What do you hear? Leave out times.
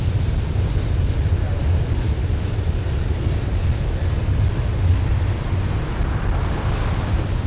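Double-stack intermodal container train rolling past close by: a loud, steady low rumble of wheels on rails.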